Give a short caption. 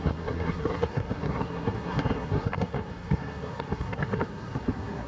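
1948 Dodge convertible under way.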